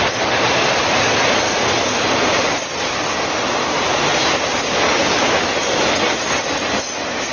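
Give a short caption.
Intermodal freight cars loaded with highway trailers and containers rolling past: a loud, steady rumble and hiss of steel wheels on rail, with scattered clicks as wheels pass over the rail.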